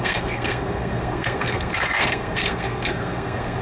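Coins being fed into a drink vending machine's coin slot: a handful of light metallic clicks and clinks, spaced about a second apart.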